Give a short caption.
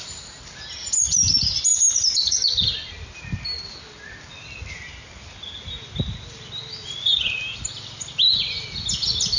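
Birds chirping and calling in short, quick sweeping phrases, heard on and off throughout, with a few sharp clicks and some dull low thumps.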